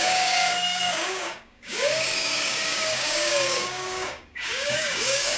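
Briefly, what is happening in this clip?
Electric motors of a 1:14 Double Hobby Volvo EC160E RC excavator (electric version) whining as the machine is worked, the pitch rising and falling as each movement starts and stops.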